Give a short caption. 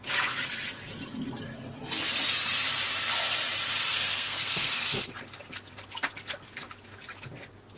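Kitchen tap running into a stainless steel sink, cutting off suddenly a couple of times and starting again, with splashing as perilla leaves are rinsed by hand under the stream and swished in a glass bowl of water.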